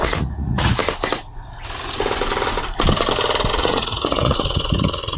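Electric gel blasters firing on full auto, a fast mechanical rattle of shots. It is sparse and patchy at first and becomes louder and continuous from about two and a half seconds in.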